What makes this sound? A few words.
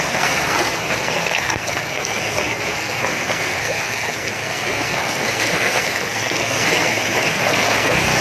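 waves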